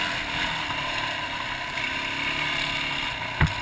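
Off-road motorcycle engine running at low revs, with one sharp, heavy thump about three and a half seconds in.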